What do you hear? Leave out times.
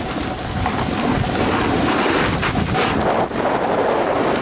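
Wind rushing over the microphone of a snowboarder's camera while riding downhill.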